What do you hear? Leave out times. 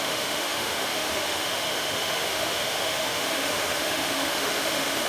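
Electric hand mixer on an Olsenmark stand mixer base running with its beaters spinning in an empty steel bowl, a steady motor whir.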